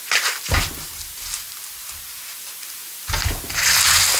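A deck of oracle cards being handled, then spread in a fan across a cloth table mat: a few light taps early on, and about three seconds in a dull bump of the hands on the table followed by a soft swish of cards sliding over the fabric.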